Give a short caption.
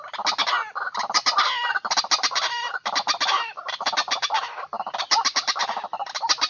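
White-breasted waterhen calling loudly in rapid runs of repeated harsh, clucking notes, a recorded ruak-ruak call used as a bird-trapping lure.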